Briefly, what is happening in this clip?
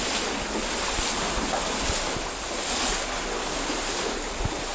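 Shallow, fast stream rushing over stones, a steady wash of flowing water, with wind rumbling on the microphone and scattered short splashes.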